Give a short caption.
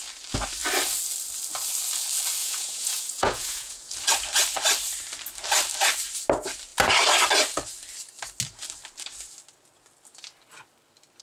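A spatula stirring and folding melted marshmallow and milk powder in a nonstick frying pan.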